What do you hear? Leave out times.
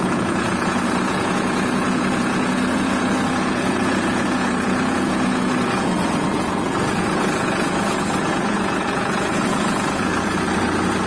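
Crickets or other insects chirping in a steady, even pulse, with a few quick bird chirps.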